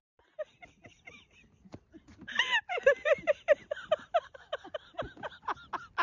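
People laughing hard in quick, repeated, high-pitched bursts, faint at first and loud from about two seconds in. A short burst of noise comes just before the laughter starts.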